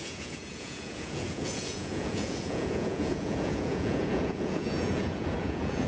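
Mixed freight train passing close by at speed: tank cars, covered hoppers and gondolas rumbling and clattering over the rails. A thin, steady, high wheel squeal sounds over it and fades out about four and a half seconds in.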